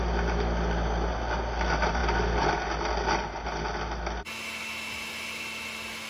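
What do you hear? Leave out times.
Oster countertop blender running, its glass jar churning ice and leafy greens into a green smoothie.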